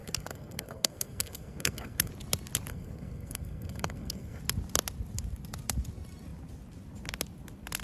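Split-log wood fire crackling, with irregular sharp pops and snaps throughout over a low rumble.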